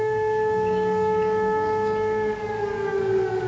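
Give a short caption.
Distant Sterling M-10 8/16-port fire siren holding a steady chord-like wail.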